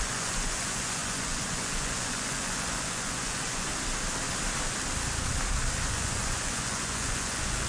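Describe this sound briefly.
Steady outdoor ambient hiss, like distant running water, with a few brief low rumbles.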